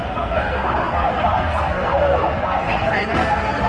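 A siren in a rapid yelp: a wail sweeping up and down about five times a second for about two seconds, then sliding down in pitch. Crowd chatter runs underneath.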